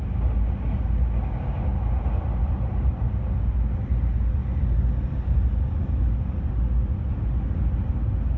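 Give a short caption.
JR East E217-series electric train running steadily at speed, a constant low rumble of wheels and running gear heard from inside the carriage.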